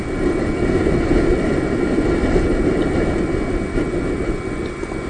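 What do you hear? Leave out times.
Tennis court ambience: a steady background rumble with indistinct distant voices and a few isolated sharp knocks.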